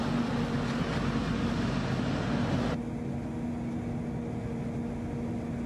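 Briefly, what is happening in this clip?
Forage harvester running at work with a steady drone and a constant hum while chopping maize and blowing it into a trailer.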